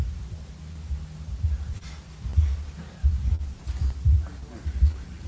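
Irregular low thumps and bumps of people moving about, footsteps on the platform and people sitting down in their seats, with a faint murmur of voices.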